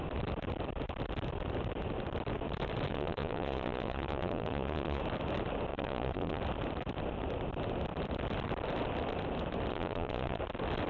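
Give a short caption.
A motorcycle running at riding speed, with wind rushing over the microphone in a steady, loud wash.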